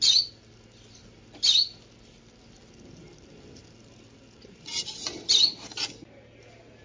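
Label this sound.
spatula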